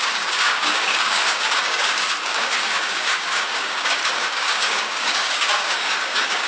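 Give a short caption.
Steady rain: a dense, even patter of many small drops ticking, bright and hissy with almost no low rumble.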